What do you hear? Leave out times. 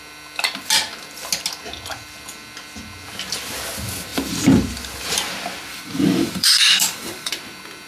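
Knocks and rattles of a small white plastic wall drawer as a German Shepherd tugs at the strap tied to its handle.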